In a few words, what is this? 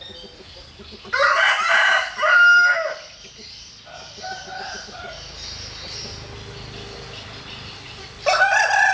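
rooster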